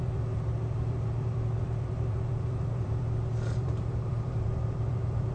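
Steady in-cabin drone of a vehicle cruising at highway speed: engine and road noise with a constant low hum.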